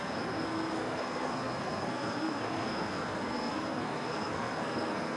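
Steady rush of stream water over rocks, with a continuous high insect-like whine and a few slow, held electric-guitar notes over it.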